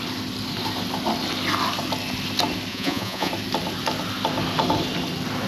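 Mashed-potato, onion and tomato masala frying (bhuna) in a metal pan: a steady sizzle with scattered light scrapes and taps as a slotted spatula stirs and presses it.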